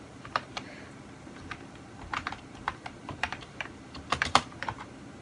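Typing on a computer keyboard: irregular key clicks, a few scattered at first, then quicker runs of keystrokes in the second half.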